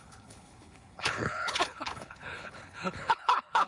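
Young men laughing: a loud drawn-out vocal outburst about a second in, then a run of short laughs near the end, over a low background hum.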